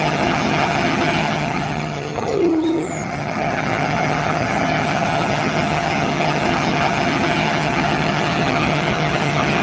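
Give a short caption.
Miniature Massey Ferguson 385 model tractor running under load as it pushes a levelling blade through sand.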